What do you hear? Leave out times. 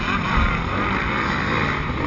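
Motocross bike engine heard from an onboard camera, revving hard and falling back again and again as the rider accelerates, shifts and brakes for turns.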